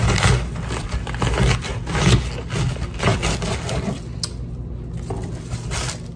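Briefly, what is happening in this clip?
Knife slicing through a head of green cabbage on a cutting board, with leaves tearing and rustling.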